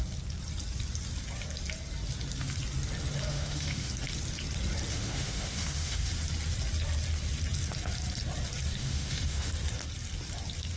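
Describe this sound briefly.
Floured fish slices frying in hot fat in a pan: a steady sizzle scattered with small crackles and pops.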